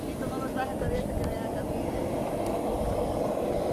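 Steady loud rumble with people talking faintly underneath.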